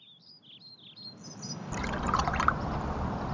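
Sound fading in from near silence with a run of faint bird chirps, then steady running, splashing water coming up about one and a half seconds in, with a few more bird calls over it.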